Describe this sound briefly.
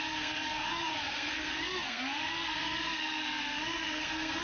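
Tiny whoop FPV drone's motors and ducted propellers buzzing at a steady high pitch, heard from the camera on board.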